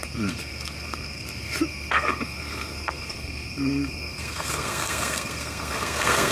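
Crickets chirping in a steady night chorus, with a couple of sharp knocks about one and a half seconds in and rustling in the second half.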